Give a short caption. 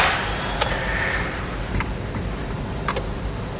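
Clicks and knocks of a plastic overhead-console trim panel and a cordless Milwaukee FUEL driver as small star-bit screws are backed out.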